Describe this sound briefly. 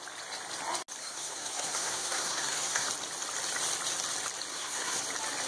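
Ground onion and spice masala sizzling steadily in hot oil in a frying pan.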